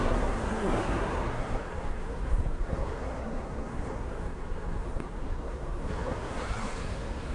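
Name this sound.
surf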